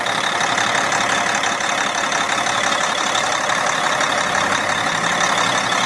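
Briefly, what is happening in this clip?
350-horsepower Caterpillar diesel engine of a 1995 Freightliner FLD112 running steadily at idle, heard close up in the open engine bay.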